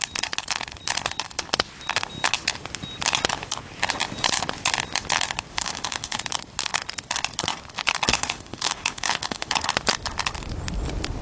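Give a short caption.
Popcorn kernels popping in a lidded pan with a mesh top held over a campfire.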